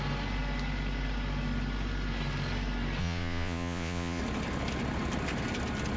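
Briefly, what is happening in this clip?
An engine running steadily and loudly.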